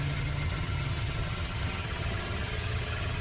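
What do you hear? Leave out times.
Caterham Seven's engine idling steadily through its side exhaust.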